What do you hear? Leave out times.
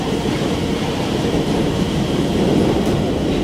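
Stockholm Metro C20 train running through a tunnel, heard from inside the car.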